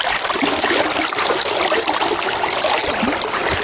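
River water splashing and trickling close by around a chub held in the hand at the surface: a steady patter of small splashes and drips.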